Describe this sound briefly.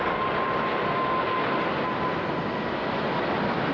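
Airbus A380's four jet engines at takeoff thrust during the takeoff roll, liftoff and climb-out: a loud, steady jet noise with a high whine.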